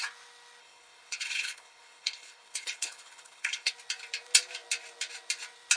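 Steck nib file scraping over cured clear coat in short, light, scratchy strokes to level a paint run: one longer stroke about one and a half seconds in, then a quick series of strokes in the second half.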